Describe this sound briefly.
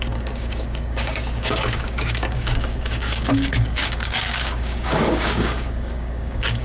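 Trading cards being handled and flicked through, giving scattered light clicks and rustles over a low steady hum.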